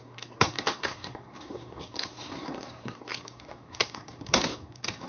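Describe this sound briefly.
Clear plastic shrink-wrap on a cardboard trading-card hanger box crinkling and crackling irregularly as it is peeled off and crumpled, along with the handling of the cardboard box and its paper card sleeve as they are opened.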